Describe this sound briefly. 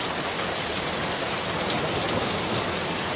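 Steady rain falling in a conifer forest: an even hiss that does not let up.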